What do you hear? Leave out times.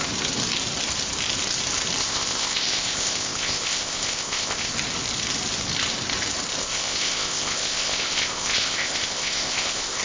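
Heavy rain falling steadily, a hiss of rain on roofs and the ground during a thunderstorm.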